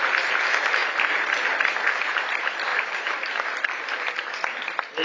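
Audience applauding, a dense patter of many hands clapping, which stops near the end as a man's singing voice begins the next verse.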